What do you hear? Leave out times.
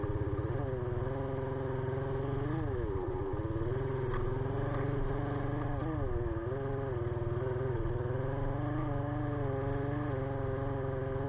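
Sigma 250cc motorcycle engine running while being ridden, its pitch rising and falling with the throttle.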